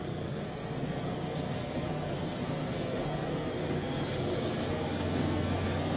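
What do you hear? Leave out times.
Loram rail grinding train passing: its grinding stones make a steady, rushing grind on the rails over the low, steady drone of its diesel engines.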